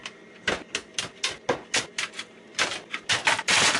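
A run of irregular clicks and knocks, then a louder, denser clatter near the end: a Commodore 64 motherboard and its shield sheet being handled and lifted out of the plastic breadbin case.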